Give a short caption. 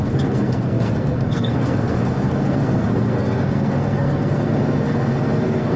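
Vintage Fiat truck diesel engine running, heard in the cab, its pitch rising and falling as the driver double-clutches through the gears and the range reducer. A few sharp clunks stand out.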